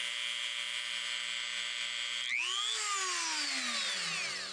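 Dremel rotary tool, used as the spindle of a homemade CNC mill, running with a steady high-pitched whine. About two and a half seconds in it is switched off and winds down, the whine falling in pitch and fading over about two seconds.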